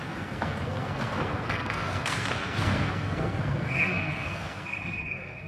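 Hockey referee's whistle blown about four seconds in, a short blast and then a longer one, stopping play. Before it, skates on the ice and a few sharp clacks of sticks and puck.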